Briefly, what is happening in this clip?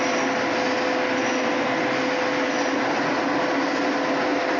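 Steady machinery hum with a constant drone at two pitches, running evenly without a break.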